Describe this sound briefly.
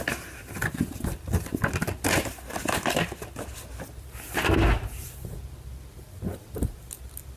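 Handling noise close to the microphone as a book is moved about against it: a run of rustles, scrapes and knocks.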